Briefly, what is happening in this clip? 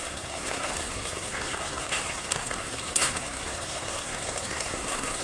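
Food sizzling in a wok while a metal spatula stirs and scrapes through it, with occasional sharp scrapes and knocks against the pan.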